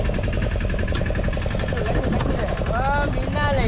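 A fishing boat's engine running steadily with an even beat. Men's voices talk over it in the second half.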